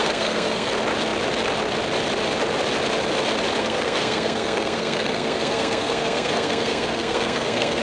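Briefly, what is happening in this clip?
2008 Yamaha R6's inline-four engine at a steady highway cruise, its hum holding one pitch, under heavy wind rush over a helmet-mounted camera's microphone.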